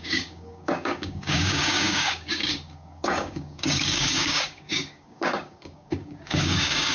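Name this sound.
cordless drill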